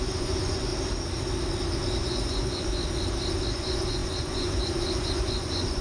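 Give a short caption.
A cricket chirping.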